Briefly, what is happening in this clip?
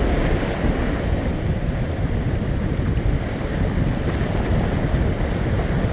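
Sea swell washing and breaking against the rocks directly below, a continuous rushing surf that swells and eases, with wind buffeting the microphone.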